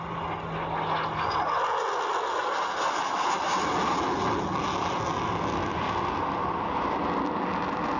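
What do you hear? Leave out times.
F-35A fighter's single F135 turbofan jet engine passing overhead.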